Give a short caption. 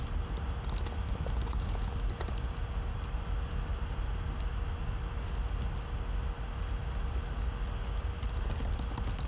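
Typing on a computer keyboard: irregular runs of key clicks with short pauses, over a faint steady hum.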